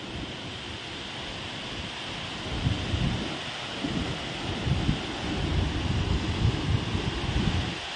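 Khambeswari waterfall, a tall cascade pouring down a rock face into a pool, rushing steadily. From about three seconds in, low gusty buffeting on the microphone joins it.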